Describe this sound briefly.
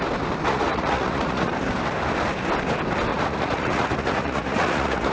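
Steady wind noise buffeting the microphone of a camera mounted on a motorcycle being ridden at speed, with the motorcycle's running blended into the rush.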